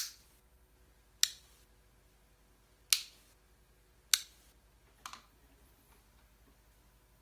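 In-line cord switch on a lamp's power lead being clicked on and off: four sharp clicks a second or so apart, then a fainter double click.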